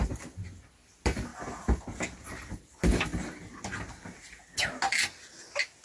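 Baby fussing with short whimpers, among scattered soft knocks and rustling.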